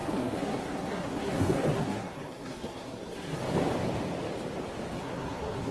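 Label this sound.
ambient noise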